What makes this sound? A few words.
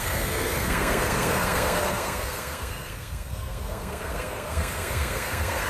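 ocean waves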